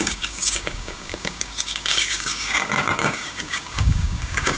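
Handling of a picture book's stiff pages and paper flap: soft rustles and small clicks as the flap is folded back and a page is turned, with a dull bump about four seconds in.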